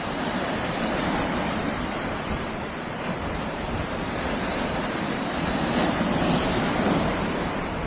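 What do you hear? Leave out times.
Sea waves washing and breaking against a rocky shore.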